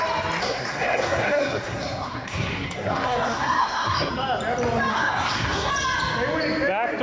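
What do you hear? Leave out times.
Basketball game in a gym: a basketball being dribbled on a hardwood court, with many short high squeaks and indistinct voices, all echoing in the large hall.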